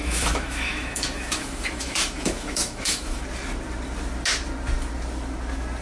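Sharp clicks and knocks from kitchen items being handled, with four loud ones between about two and four and a half seconds in, over a low steady hum.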